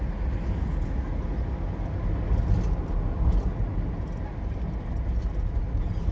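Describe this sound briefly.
Steady low rumble of engine and road noise, heard from inside a moving road vehicle.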